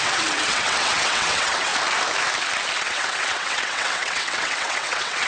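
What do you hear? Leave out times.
Audience applauding at the close of a talk.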